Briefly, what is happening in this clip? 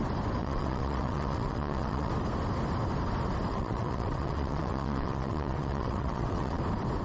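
Twin-engine turboprop aircraft in flight, heard from inside the cabin: a steady, loud drone of the engines and propellers mixed with airflow noise.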